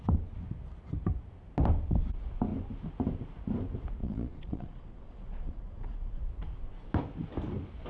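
Wooden rolling pin rolling and knocking on a wooden board as dough is rolled thin, with irregular taps and knocks; the sharpest come about one and a half seconds in and again about seven seconds in.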